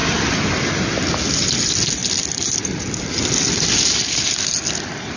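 Loose seashells clinking and rattling against each other in a short run of light clicks, starting about one and a half seconds in, over a steady low noise of wind and surf.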